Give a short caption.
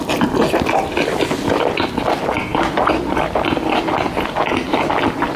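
A man biting into and chewing a club sandwich with gyros, picked up close by a clip-on microphone.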